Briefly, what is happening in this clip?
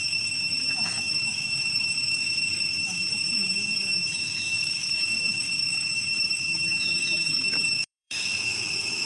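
Insects calling in a steady high-pitched drone, one unbroken tone with overtones.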